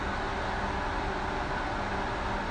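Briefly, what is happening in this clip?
JR West 117 series electric train running at speed, heard from on board: a steady whine from its MT54D traction motors over the rumble of wheels on rail.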